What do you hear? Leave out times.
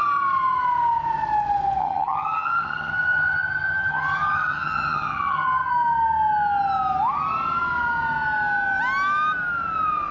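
A steady rumble of road noise.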